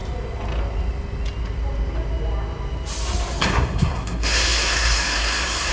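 Steam locomotive venting steam: a short hiss about two and a half seconds in, then a longer loud hiss of about two seconds that cuts off sharply, over a steady low rumble.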